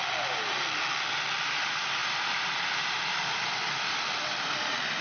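A full pack of motocross bikes racing off the start together, their many engines at high revs blending into one loud, steady drone.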